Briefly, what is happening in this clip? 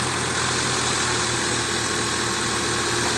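Ford 3600 tractor's diesel engine running steadily under load, driving a rice thresher through its PTO shaft, with the thresher's steady noise mixed in.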